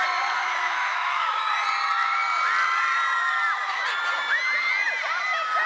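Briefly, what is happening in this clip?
Theatre audience cheering and screaming, many overlapping high-pitched shrieks and whoops.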